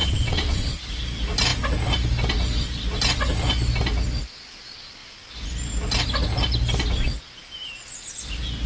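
Low, steady hum of a model tractor's small electric motor. It cuts out abruptly twice for about a second and then runs again, with birds chirping in the background.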